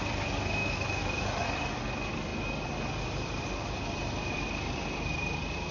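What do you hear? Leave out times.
Scania R410 truck's 13-litre straight-six diesel idling steadily, a continuous low hum with a thin high whine above it.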